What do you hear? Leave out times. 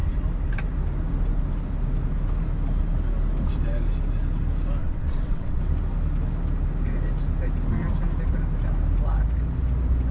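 A car's engine and road noise as a steady low rumble inside the cabin while it drives slowly, with faint voices underneath.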